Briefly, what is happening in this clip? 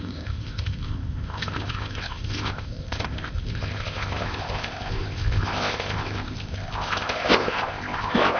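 Muddy pond water sloshing, splashing and pouring as a woven bamboo basket is worked through the water and lifted, draining through its weave.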